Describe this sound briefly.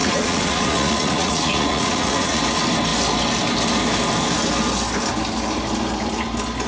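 Water running steadily from a tap as something is rinsed under it.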